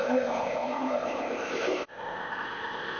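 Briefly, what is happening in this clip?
Racing car engine accelerating, its note rising slowly.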